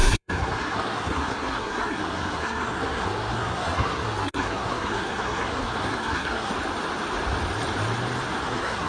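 Fast-flowing muddy floodwater rushing past in a steady, unbroken noise.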